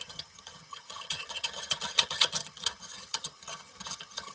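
Toilet seat hinge screw nuts being hand-tightened under a toilet bowl: irregular small clicks and scrapes as fingers turn the nut on the screw.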